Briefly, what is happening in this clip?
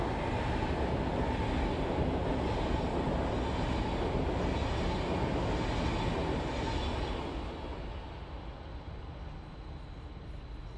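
SBB double-deck passenger train passing close by.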